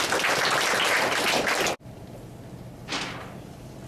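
Loud scraping and crackling of a clip-on lapel microphone being handled and unclipped from a shirt, cut off abruptly about two seconds in. A short, softer rustle follows about a second later.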